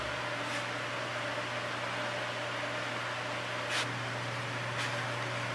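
Steady fan-like whir and low hum of running shop equipment, with three light metallic clicks: about half a second in, about three and a half seconds in (the loudest), and about four and a half seconds in.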